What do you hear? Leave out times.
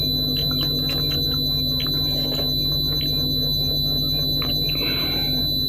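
Hand-eating sounds of dhido and chicken curry: scattered short wet clicks and smacks of chewing and of food being picked up with the fingers. A steady high-pitched whine and a low hum run underneath.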